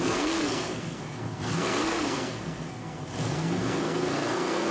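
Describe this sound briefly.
A carbureted 383 cubic-inch small-block Chevy stroker V8 on an engine dyno is blipped through a few quick revs.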